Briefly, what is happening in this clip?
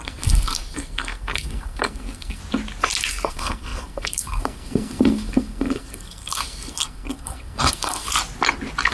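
Close-up biting and chewing of a Ferrero Rocher dark chocolate bar: repeated crisp snaps and crunches as pieces break off and are chewed, at an irregular rhythm.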